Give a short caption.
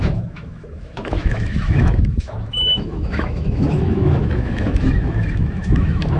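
Spinning reel being cranked hard to wind in a hooked, fighting fish, with irregular clicks and handling knocks over the steady low hum of a boat engine and wind on the microphone.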